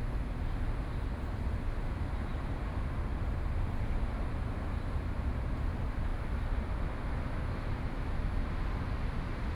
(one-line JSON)
{"title": "ZhengShou Park, Taipei City - Sitting in the park", "date": "2014-04-04 16:59:00", "description": "Sitting in the park, Birds sound, Traffic Sound\nPlease turn up the volume a little. Binaural recordings, Sony PCM D100+ Soundman OKM II", "latitude": "25.05", "longitude": "121.53", "altitude": "17", "timezone": "Asia/Taipei"}